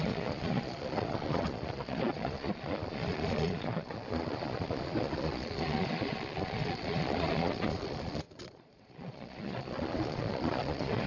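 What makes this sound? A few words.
wind noise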